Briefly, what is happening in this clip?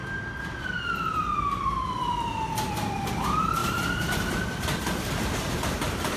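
An R62A subway train running into an elevated station.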